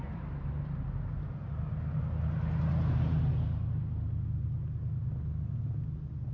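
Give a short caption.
A motor vehicle passing on the street.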